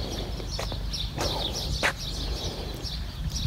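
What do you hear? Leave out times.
Small birds chirping continuously in quick short calls, with a few dull thuds of footsteps on brick paving and a steady low rumble underneath.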